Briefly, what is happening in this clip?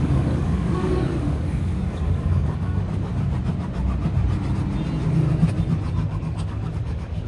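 Steady low rumble of motor traffic running nearby.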